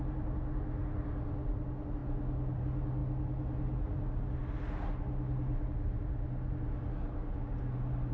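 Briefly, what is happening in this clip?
Ferrari California's 4.3-litre V8 running at a steady cruise, with a low even note that rises and falls slightly in pitch, under tyre and road noise. Four brief whooshes pass over it.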